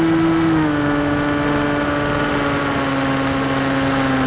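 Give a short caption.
Model airplane's motor and propeller whining steadily, heard from the onboard camera over a rush of air.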